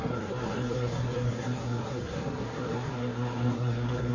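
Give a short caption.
Single-disc rotary floor machine running steadily, its motor humming as the brush scrubs a wet, foamy shag rug.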